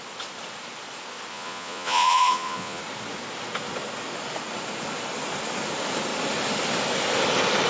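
A miniature steam locomotive gives one short whistle blast with a hiss of steam, then the sound of the engine and its carriages on the track grows steadily louder as the train approaches and passes.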